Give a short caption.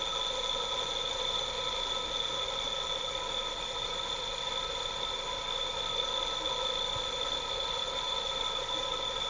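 A 360-watt battery-powered permanent-magnet electric motor running at constant speed: a steady whine made of several high tones.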